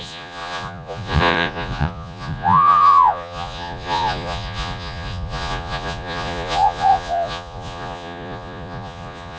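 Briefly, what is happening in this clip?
Canada geese honking repeatedly in short arched calls.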